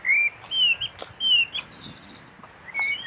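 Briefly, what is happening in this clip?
A songbird singing two phrases of short, clear slurred whistles, with fainter high chirps from other birds around it.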